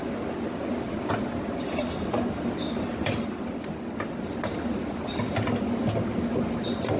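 Knife blade tapping and scraping against the sides of a metal baking tin as it is run around the edges to loosen a steamed cake, with scattered clicks and two sharper knocks, one about midway and one near the end as the tin is turned out onto a plate.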